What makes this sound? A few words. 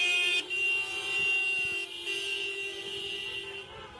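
car horn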